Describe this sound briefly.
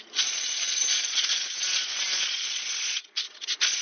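Power drill boring a row of holes through a metal plate: a high, grinding whine that stops briefly between holes.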